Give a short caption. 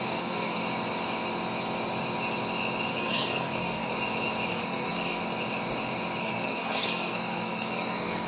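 Steady hum of an electric motor running without change.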